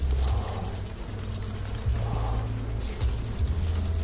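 Leaves and twigs rustling with small light clicks as a hand parts and holds back the branches of a shrub, over a low rumble on the microphone.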